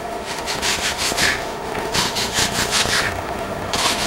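Kitchen knife slicing through a whole onion against a wooden cutting board: faint scraping strokes in short runs, with brief pauses between them.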